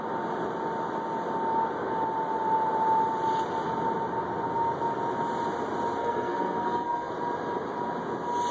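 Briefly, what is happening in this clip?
A steady mechanical drone with a high whine that drifts slightly in pitch.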